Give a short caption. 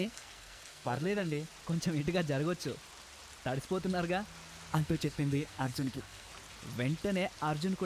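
A voice narrating in Telugu in short phrases with brief pauses, over a steady, even hiss that sounds like rain.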